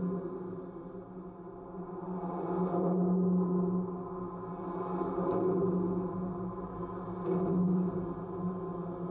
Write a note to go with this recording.
The Tancarville bridge, recorded with contact microphones. This is the inside life of this bridge, and especially the two huge cables which prop the bridge structure.